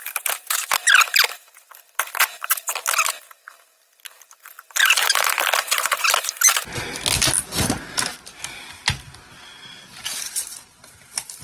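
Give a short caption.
Plastic laptop screen housing being pried and broken apart by hand: irregular bursts of snapping, cracking and clicking plastic, with small parts rattling.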